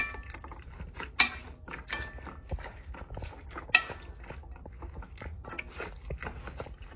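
A utensil scraping and clinking against a bowl as mashed sweet potatoes are stirred together, in irregular strokes with a few brief ringing clinks.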